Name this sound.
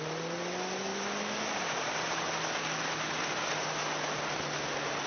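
motorcycle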